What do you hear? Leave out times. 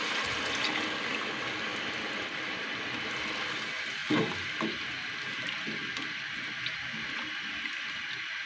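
Chicken stock poured into a hot pot of frying spiced radish.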